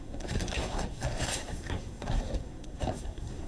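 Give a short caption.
Trading-card packs and blaster boxes being torn open by hand: wrappers ripping and crinkling, with many quick clicks and taps of cards and packaging being handled.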